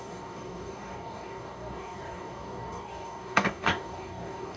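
Ceramic dinner plate set down on a stone countertop: two sharp clacks in quick succession about three and a half seconds in, over a steady background hum.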